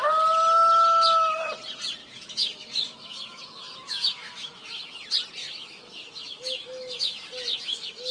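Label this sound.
rooster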